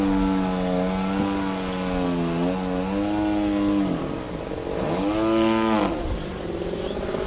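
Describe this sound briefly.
Engine and propeller of an Edge 540 aerobatic model plane droning in flight, its pitch rising and falling as it manoeuvres.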